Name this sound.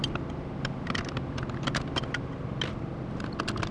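metal plate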